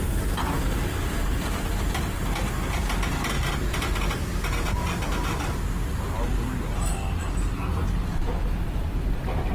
Kingston ACT, Australia - Christmas Party Train Arriving
15.12.2013 ARHS ACT ran a special Christmas party train from Canberra to Tarago and back.Here it is arriving back at Canberra station led by locomotives 4403, FL220 and 4807. The sounds of the disco carriage can be heard going past as can the generator mounted in a container as the rear of the train comes to a stand before the Zoom H4n.